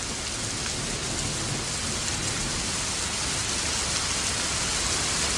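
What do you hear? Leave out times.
Steady rain with low rumbles of thunder.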